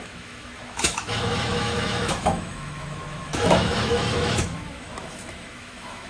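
Cup screen printing machine running a print cycle on a paper cup: a sharp clack about a second in, then two stretches of mechanical running and sliding, the first lasting about a second and a half and the second about a second, with a few clicks between them.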